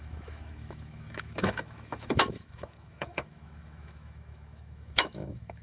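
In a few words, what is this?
car door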